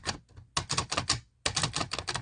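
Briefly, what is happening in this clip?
Rapid, irregular plastic clicking and rattling from the white plastic pull handle of a Simplex fire alarm pull station being worked back and forth by hand.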